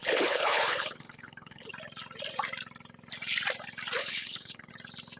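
Water splashing and dripping as a person bathes standing waist-deep in it: a splash near the start, another about three and a half seconds in, and smaller trickles between.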